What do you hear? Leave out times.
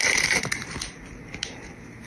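Yu-Gi-Oh booster pack wrapper being torn open and crinkled in short, irregular rustles.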